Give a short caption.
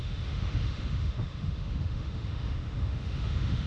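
Motorcycle on the move: wind rushing over the microphone over a steady low engine and road rumble.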